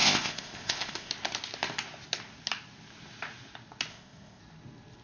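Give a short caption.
Chihuahua puppy chewing and gnawing on a plush toy.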